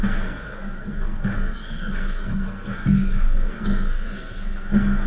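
Squash rally: the ball is struck by rackets and hits the walls about once a second, with short high squeaks from the players' shoes on the wooden court floor.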